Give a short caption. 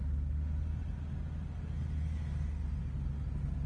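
Car driving slowly, heard from inside the cabin.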